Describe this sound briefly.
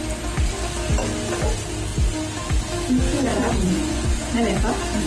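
Sliced pork sizzling steadily on a portable tabletop grill plate, with light clicks of metal tongs as the meat is turned.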